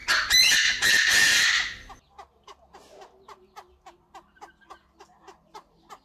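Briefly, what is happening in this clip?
A Chinese francolin (đa đa partridge) crowing.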